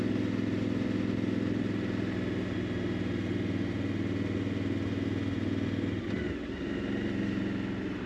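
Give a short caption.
Motorcycle engine running steadily at road speed, heard from the rider's seat.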